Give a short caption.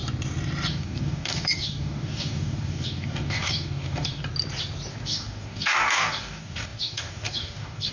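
Metal parts and tools clinking and knocking in a scattered series of sharp clicks.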